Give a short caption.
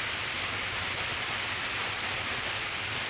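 Small waterfall pouring onto rocks and into a pool: a loud, steady rush of falling water.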